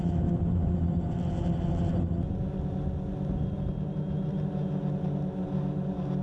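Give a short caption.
Steady buzz of a multirotor drone's electric motors and propellers, its tone changing abruptly a few times.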